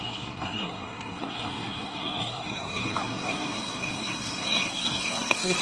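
Crickets chirping over the steady rumble of an approaching passenger train, growing slowly louder.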